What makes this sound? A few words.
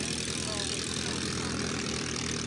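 aircraft engine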